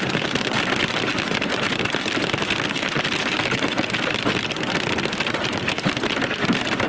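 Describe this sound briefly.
Heavy rain hitting a vehicle's windshield and roof, heard from inside the cabin: a dense, steady clatter of drops.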